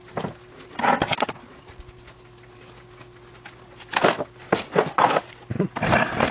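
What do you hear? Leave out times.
Black plastic covers being handled and fitted onto a CNC router's gantry: scattered clicks and knocks with several longer rubbing scrapes of plastic against the frame, over a faint steady hum.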